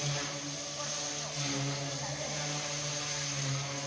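Small electric motor and propeller of an indoor radio-controlled model aircraft buzzing steadily in flight, the tone swelling and fading slightly as it passes.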